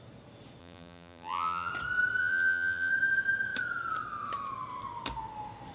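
An emergency-vehicle siren wailing: the tone comes in about one and a half seconds in, rises quickly, holds for a couple of seconds, then slowly falls. A few light clicks are heard over it.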